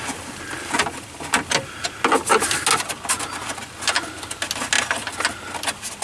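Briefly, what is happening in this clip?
Irregular clicks, scrapes and rustles of a screwdriver backing a screw out of the plastic dashboard trim of a 2003 Toyota Tacoma, with hands handling the trim panel.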